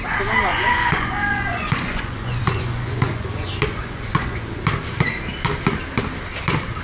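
Basketball dribbled on an outdoor concrete court: a steady run of sharp bounces, about two a second, coming faster near the end.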